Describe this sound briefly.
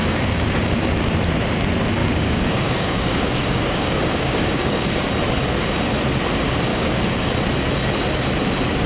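Boeing C-17 Globemaster III in flight, heard from inside the cargo hold with the paratroop door open.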